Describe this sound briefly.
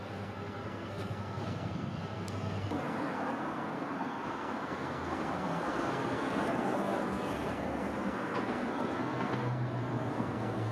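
Class 66 diesel-electric locomotive moving slowly, its EMD two-stroke diesel engine running with a steady low drone over general rail noise.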